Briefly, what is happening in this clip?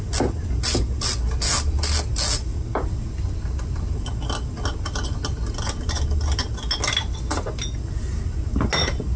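Hand tools working on a portable inverter generator's fasteners and housing.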